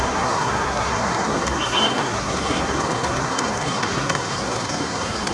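Steady city road traffic noise, the even wash of passing cars, with a few faint high ticks and one short high tone a little over one and a half seconds in.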